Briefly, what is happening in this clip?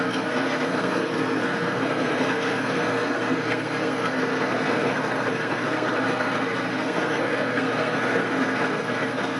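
Atlas lathe running in back gear and turning down aluminum bar stock: a steady machine drone and gear whine made of several held tones, unchanging in level.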